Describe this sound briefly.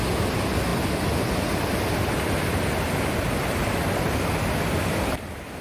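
Floodwater rushing hard below a reservoir spillway, a loud, even rushing noise.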